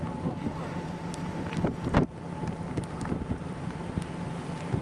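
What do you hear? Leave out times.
A vehicle driving, heard from inside: a steady engine hum under wind and road noise, with a couple of sharp knocks.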